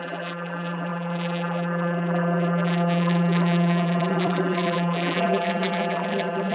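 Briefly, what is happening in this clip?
A 2008 Chevrolet Duramax 6.6-litre V8 turbo-diesel pickup is running hard under load, pulling a weight-transfer sled.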